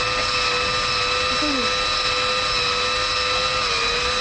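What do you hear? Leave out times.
Cordless drill running steadily in low range, turning the shaft of a flow-frame honey pump.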